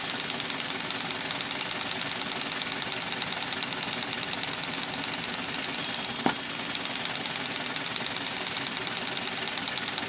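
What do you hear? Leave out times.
Teletype Model 33 ASR running, its paper-tape punch punching out an assembled program tape with a steady, fast mechanical chatter and several sharper clacks along the way.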